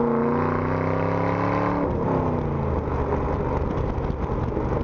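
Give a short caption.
Chevrolet Camaro SS 6.2 L V8 running through a Hooker Blackheart axle-back exhaust with no mufflers while being driven. The engine revs climb and fall several times.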